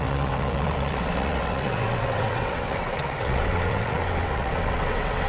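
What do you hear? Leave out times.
Diesel engine of a 2007 Peterbilt 386 truck tractor running as the truck drives slowly around, its note stepping down and changing pitch several times. There are a couple of short air hisses later on.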